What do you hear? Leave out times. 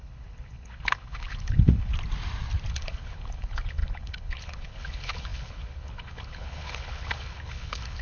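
Hands scooping and sloshing in shallow muddy water while feeling for fish.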